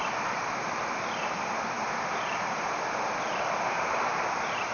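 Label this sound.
outdoor ambience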